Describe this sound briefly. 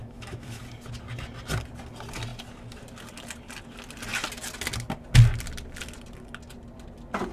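Packaging of a trading-card hobby box being handled: cardboard scraping and a foil pack wrapper crinkling in short scattered rustles and clicks.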